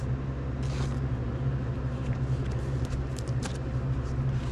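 Trading cards and plastic card holders being handled and sorted: scattered soft rustles and light clicks over a steady low hum.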